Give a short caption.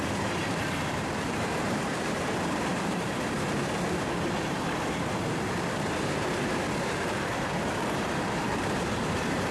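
A freight train's empty covered hopper cars rolling past at speed: a steady, loud rumble and rattle of steel wheels on rail.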